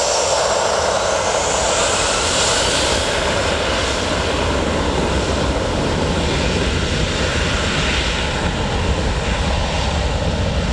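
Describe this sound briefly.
Boeing 737-800's CFM56-7B jet engines spooling up for takeoff.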